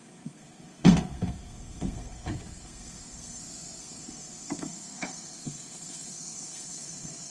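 A round boat's hull knocking against a folding fridge cart as it is rolled on its edge and tipped onto the cart. There is one sharp knock about half a second in, then a few lighter thumps and small clicks.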